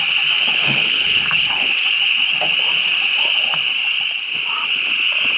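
A dense chorus of frogs calling at night, heard as a steady high-pitched trilling drone. A few faint clicks and rustles sound over it.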